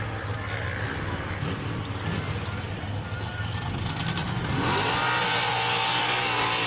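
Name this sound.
truck engine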